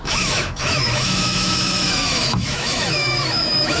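DeWalt cordless drill driving a suction-mounted cord winder, reeling the cutting cord through the urethane bead that holds the quarter glass. It starts about a third of a second in and runs on as a motor whine whose pitch dips and recovers a couple of times, with one sharp click about two and a half seconds in.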